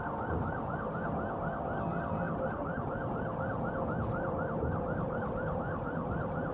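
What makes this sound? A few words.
siren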